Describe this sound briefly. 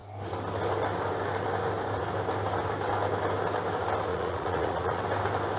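A three-chamber lottery draw machine mixing numbered balls, with a dense clatter of balls as it starts. After a short lull, a steady motor hum sets in under the continuous rattle of the balls tumbling in the chambers.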